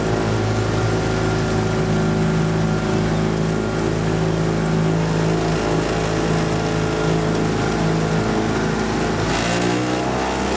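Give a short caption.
Motorboat engine of a coaching launch running steadily at speed while pacing a rowing shell, with water noise.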